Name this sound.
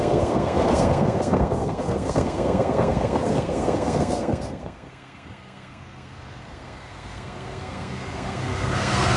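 freight train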